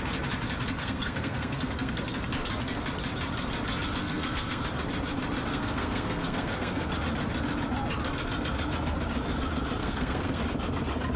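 Log flume ride machinery running under the boat: a steady mechanical clatter of rapid, even clicks over a constant hum, typical of a boat being carried up a chain lift.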